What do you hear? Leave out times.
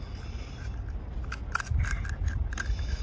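A metal knife clicking and scraping against an oyster shell as the shell is pried open: a run of sharp clicks.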